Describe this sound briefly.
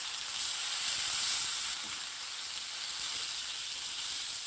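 Cut teasel gourd (kakrol) strips sizzling in hot mustard oil in a steel kadai as they are stirred with a metal spatula, a steady frying hiss.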